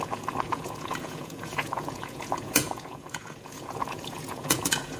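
Coconut-milk sauce bubbling at a simmer in a stainless steel pot, as a metal ladle scoops it up and pours it back over the fish. Small ticks and a few sharper clinks of the ladle against the pot, one about three seconds in and another near the end.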